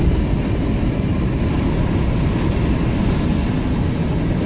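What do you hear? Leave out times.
Road and engine noise heard inside a moving car: a steady low drone with tyre rumble.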